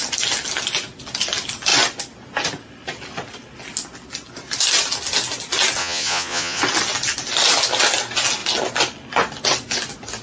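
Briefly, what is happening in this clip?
Small blind-box packaging being opened by hand: crinkling, rustling and tearing, with many irregular light clicks and taps.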